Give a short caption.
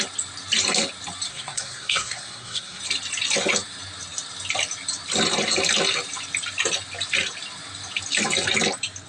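Kitchen tap running into a sink, with irregular splashing as something is rinsed under the stream.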